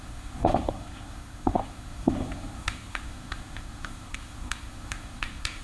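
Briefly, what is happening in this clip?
Steady electrical mains hum in the microphone line.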